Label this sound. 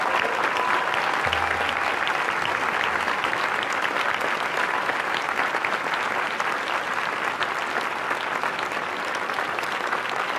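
applause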